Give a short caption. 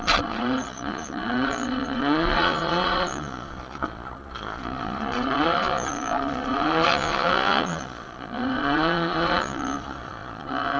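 Subaru Impreza GC's flat-four engine heard from inside the cabin at racing pace, its revs climbing and dropping again and again through gear changes and lifts, over a steady noise of tyres on snow.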